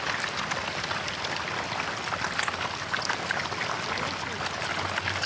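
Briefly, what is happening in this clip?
A dense mass of hybrid magur catfish churning at the pond surface: a steady crackling patter of countless small splashes and slaps of water.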